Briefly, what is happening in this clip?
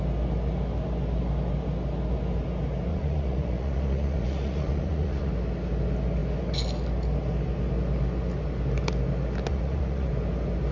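A steady low rumble runs under everything.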